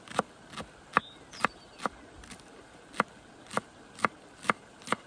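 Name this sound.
knife chopping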